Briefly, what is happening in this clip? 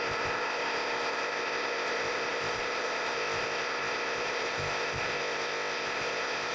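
Nebulizer running with a steady electric hum, misting saline for inhalation to hydrate the vocal cords.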